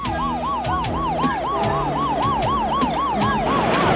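Ambulance siren yelping: a fast rising-and-falling wail, about four cycles a second, getting louder near the end.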